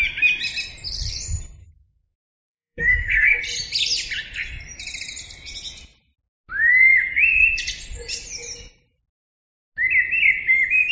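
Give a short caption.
Eurasian blackbird singing.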